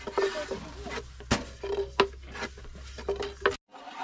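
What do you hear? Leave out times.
Thin wooden rolling pin rolling and rubbing over flatbread dough on a round wooden board, with irregular light clacks of wood on wood as the dough is rolled thin.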